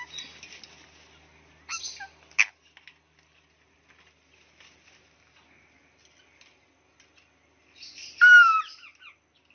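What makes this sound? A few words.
parrot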